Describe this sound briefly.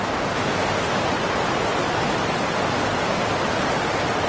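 Steady, unbroken rush of torrential floodwater, an even roar with no distinct events.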